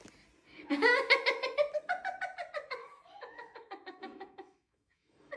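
A person laughing: a long run of quick, even 'ha-ha' pulses that fall in pitch, then cut off abruptly near the end.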